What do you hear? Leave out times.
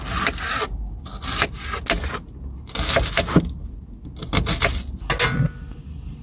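Kitchen knife chopping a red pepper on a cutting board.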